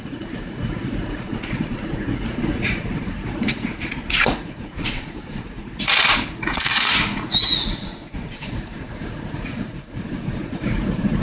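Rustling and scraping against paper, with a few sudden rustles, the loudest in a cluster a little past the middle, over a steady low hum.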